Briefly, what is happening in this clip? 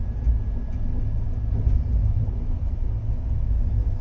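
Passenger train running along the line: a steady low rumble of the moving train, with a faint steady whine above it.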